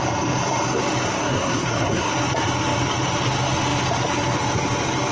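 KitchenAid stand mixer running steadily at low speed, its wire whisk beating egg whites in a stainless steel bowl while hot sugar syrup streams in for Italian meringue. A few faint clicks come through the motor hum.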